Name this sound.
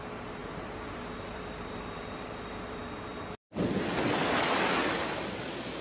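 machinery, ocean wave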